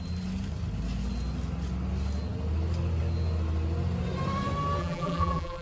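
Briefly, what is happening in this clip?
Optare Olympus-bodied Trident double-decker bus heard from the upper deck, its engine pulling with a heavy low drone.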